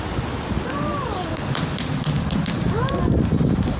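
Barbecue fire crackling and popping in a quick run of sharp clicks, with two short rising-and-falling calls, one about a second in and one about three seconds in.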